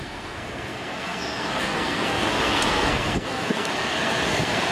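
Wind buffeting the microphone over the rumble of traffic and a tram running on street rails, growing louder through the second half.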